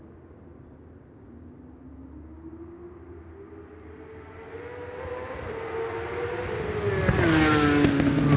West Kingsdown, UK - British Superbikes 2004 ... qualifying two ...
British Superbikes ... qualifying two ... Dingle Dell ... Brands Hatch ... one point stereo mic to mini disk ...